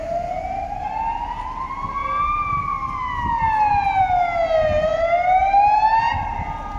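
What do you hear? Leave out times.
Emergency vehicle siren wailing, sweeping slowly up and down in pitch and growing louder.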